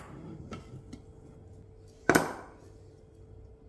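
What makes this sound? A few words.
steel plate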